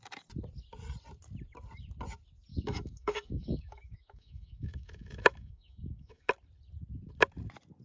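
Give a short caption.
A kitchen knife chopping vegetables on a wooden cutting board: sharp knocks of the blade hitting the board.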